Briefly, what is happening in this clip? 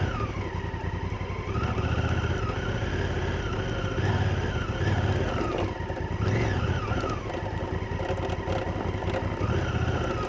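Honda Africa Twin's parallel-twin engine under way, its pitch rising and falling as the throttle is opened and closed.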